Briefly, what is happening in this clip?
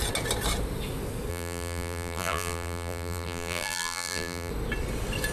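A metal spatula scraping and knocking against an aluminium wok while scooping fried rice out of shallow oil.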